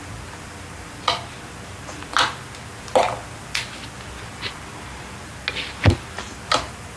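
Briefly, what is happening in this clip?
White slime being squeezed and pressed by fingers, giving a dozen or so sharp clicks and pops at irregular intervals over near silence.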